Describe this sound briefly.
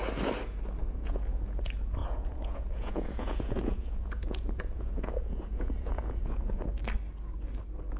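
Close-miked eating of a soft cream-filled bun with a crumbly topping.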